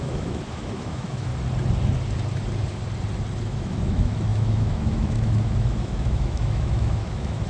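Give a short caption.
Steady rain falling during a thunderstorm, with a low rumble underneath.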